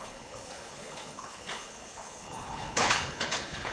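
A few quick hissing bursts from a shining-spray can, about three seconds in, as more coat-shine spray is put on a horse's mane. Before them there is only faint rustling of hands working through the mane.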